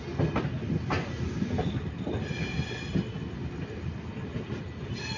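Passenger express train rolling along a station platform, heard from an open coach door: wheels knocking over rail joints, with a high metallic squeal from the wheels twice, about halfway through and near the end.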